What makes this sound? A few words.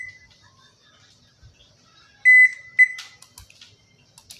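washing machine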